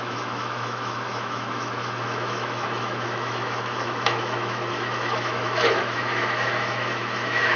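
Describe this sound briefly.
Drill press running with a 1¼-inch spade bit, the motor humming steadily.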